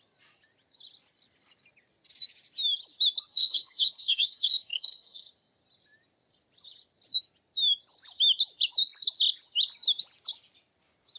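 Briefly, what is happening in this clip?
Male painted bunting singing.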